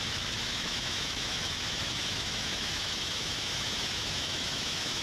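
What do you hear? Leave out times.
Steady rush of wind buffeting the microphone of an open-cockpit 2012 Caterham R400 at speed, with the car's engine faint underneath.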